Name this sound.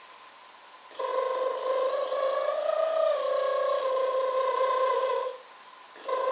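tone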